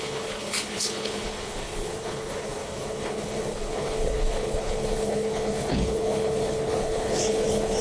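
A single loud thump about six seconds in, a van door being shut, over a steady low hum.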